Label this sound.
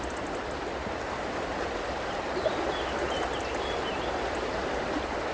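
river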